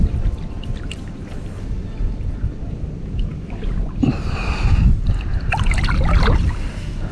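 Water sloshing and splashing in two bursts, around the middle and again about two-thirds through, over a steady low rumble of wind on the microphone.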